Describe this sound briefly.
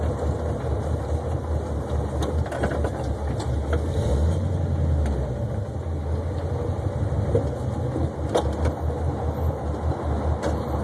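1972 Oldsmobile 442's V8 engine running as the car is driven, a steady pulsing exhaust rumble heard from inside the car.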